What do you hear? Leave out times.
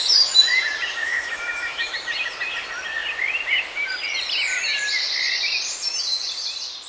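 Several birds singing at once, a mix of short chirps, whistled notes and rapid trills, over a faint outdoor hiss.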